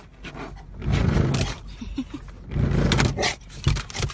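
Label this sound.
dog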